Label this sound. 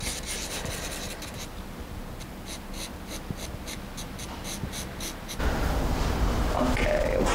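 pencil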